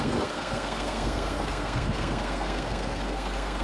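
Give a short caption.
Heavy vehicle engine idling steadily, mixed with a low rumble of wind on the microphone.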